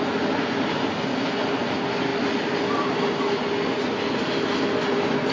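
Freight train of tank wagons rolling past on the rails: a steady, even rumble with a low hum running through it.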